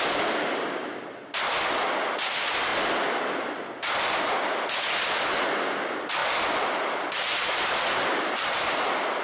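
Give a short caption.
9mm pistol fired repeatedly.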